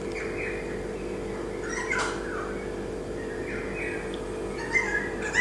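Pied currawong calling: a string of short calls every second or two, the loudest cluster near the end.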